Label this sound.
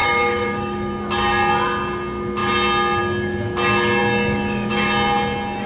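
church bell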